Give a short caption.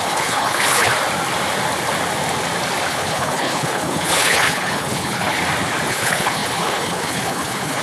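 Steady rush of sea and wind, with small waves splashing a few times.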